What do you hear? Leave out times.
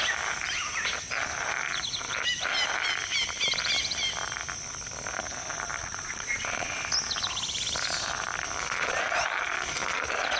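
A dense chorus of rapidly pulsing animal calls, swelling and fading in waves.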